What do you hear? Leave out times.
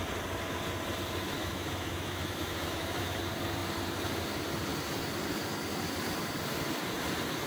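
Steady hiss of compressed air from a gravity-feed paint spray gun spraying paint, over a constant low machine hum.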